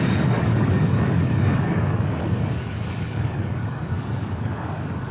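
Jet engines of the Rolls-Royce Boeing 747-200 flying testbed (RB211s plus a Trent 1000 test engine) at takeoff thrust as the jet lifts off and climbs away. A loud, steady, low engine noise that slowly fades.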